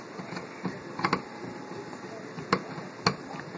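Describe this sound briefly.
Small screwdriver clicking and scraping against screw heads on a plastic thermostat wall plate.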